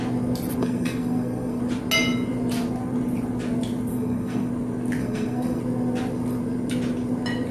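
Scattered taps and clicks of fingers and food against a ceramic plate while eating rice by hand, with one ringing clink of the plate about two seconds in. A steady low hum runs underneath.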